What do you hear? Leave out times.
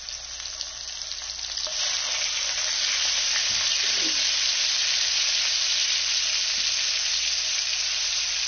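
Tomato halves frying cut-side down in hot sausage fat in a cast-iron skillet.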